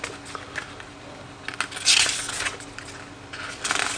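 Paper pages of a booklet being turned by hand: a papery swish about two seconds in, the loudest, and a shorter one near the end, with lighter rustles between.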